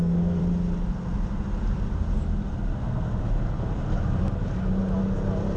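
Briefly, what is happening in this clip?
BMW F80 M3 Competition's 3.0-litre twin-turbo inline-six, heard from inside the cabin at track pace.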